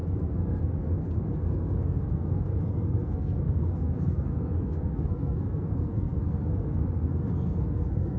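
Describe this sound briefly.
Steady low rumble of an airliner cabin in flight: engine and airflow noise, unchanging throughout.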